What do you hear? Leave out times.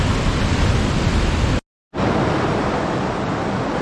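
Rushing water of a whitewater river pouring over rocks, a steady full noise with a deep low rumble.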